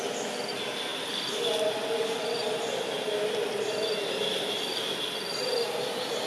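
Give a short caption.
Insects calling.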